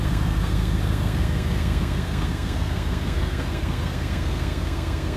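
Audi R8 engine idling steadily with a low, even rumble, growing slightly quieter toward the end.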